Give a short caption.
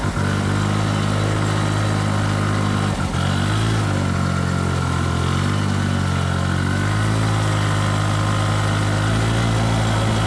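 Wankel 303 rotary engine of a 1971 Arctic Cat Panther snowmobile, ticking over in even pulses at idle.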